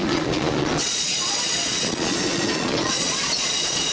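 Steel wheels of a moving open-air train car squealing against the rail, a high steady tone from about a second in until near the end. Under it runs the constant rumble and clatter of the car rolling on old jointed track.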